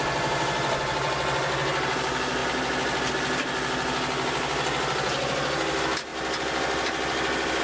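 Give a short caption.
Kubota tractor's diesel engine running steadily at about 1500 rpm while driving a tractor-mounted rotary snow blower that throws snow.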